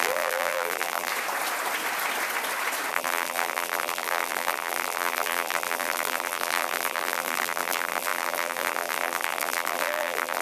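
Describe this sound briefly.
Audience applauding steadily, with a couple of brief calls from the crowd.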